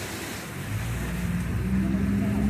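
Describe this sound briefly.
Wind buffeting the microphone and water rushing past a moving boat.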